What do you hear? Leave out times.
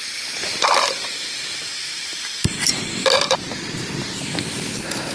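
Steady hiss of a backpacking gas stove burning.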